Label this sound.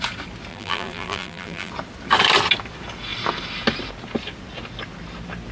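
chewing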